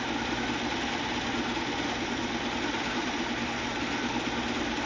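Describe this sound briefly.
Film projector running with a steady, even mechanical whir that does not change.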